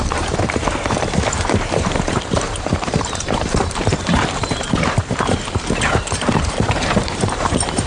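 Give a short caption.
Hooves of several ridden horses clip-clopping at a walk, a dense, uneven run of footfalls.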